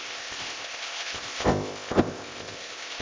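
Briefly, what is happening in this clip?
Aerial fireworks display.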